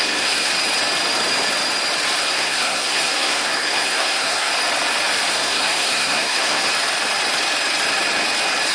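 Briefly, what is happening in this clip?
Large Eurochippers truck-mounted wood chipper running steadily at working speed: a loud, even noise with a constant high whine.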